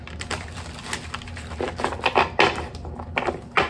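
Deck of tarot cards being shuffled by hand, giving a run of irregular sharp clicks and slaps of card on card, the loudest about two and a half seconds in.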